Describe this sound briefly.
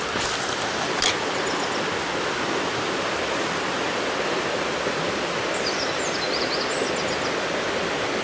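Mountain stream running over rocks: a steady, even rush of water.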